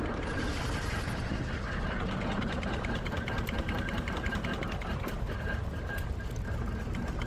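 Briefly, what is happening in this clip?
Miniature steam traction engine running, its motion clattering in a rapid, steady rhythm.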